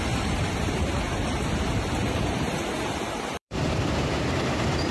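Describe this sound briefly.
Swollen, fast-flowing floodwater of the Beas river rushing past, a steady noise without pitch.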